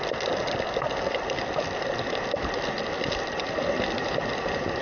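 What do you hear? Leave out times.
Underwater sound picked up through a camera's sealed waterproof case: a steady, muffled water hiss with scattered sharp clicks.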